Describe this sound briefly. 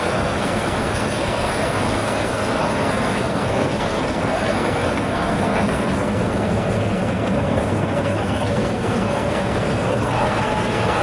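Alco WDM3D diesel locomotive under way, heard from inside its cab: the ALCO 251 V16 diesel engine's steady rumble mixed with wheel and rail noise.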